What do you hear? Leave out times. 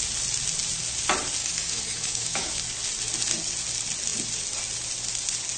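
Potato patties shallow-frying in oil on a flat tawa: a steady sizzle, with a few clicks of a steel spatula against the pan as they are turned.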